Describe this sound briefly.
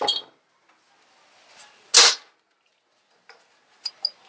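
Metal tools and engine parts clinking and clanking as they are handled.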